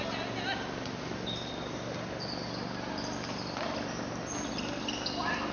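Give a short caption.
Outdoor hard-court football play: rubber soles squeaking sharply several times, the ball being kicked with a few dull thuds, and players calling out, over a steady low hum.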